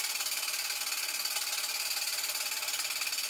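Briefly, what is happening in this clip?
Homemade model steam engine with a copper plumbing-pipe boiler running steadily on live steam: a rapid, even clatter and hiss of exhaust steam and working parts.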